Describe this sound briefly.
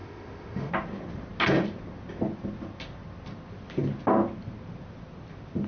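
A series of about ten short, irregular knocks and bumps, like light thuds on wood or furniture.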